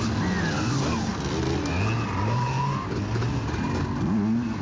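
Several two-stroke enduro dirt bikes revving at once, their engine notes rising and falling over one another as the bikes pull away from the start.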